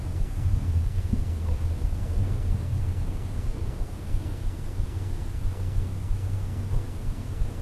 Płonina, Płonina, Polska - Riuny Zamku Niesytno - Dźwięk zastygły w czasie.
Projekt „Dźwięk zastygły w czasie” jest twórczym poszukiwaniem w muzyce narzędzi do wydobycia i zmaterializowania dźwięku zaklętego w historii, krajobrazie, architekturze piastowskich zamków Dolnego Śląska. Projekt dofinansowany ze środków Ministerstwa Kultury i Dziedzictwa Narodowego.